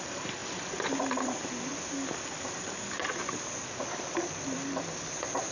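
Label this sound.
spoon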